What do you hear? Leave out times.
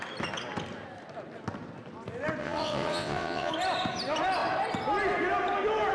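Basketball game in a gym: a basketball bouncing on the hardwood court and sneakers on the floor, amid shouting voices of players, coaches and spectators that echo in the hall.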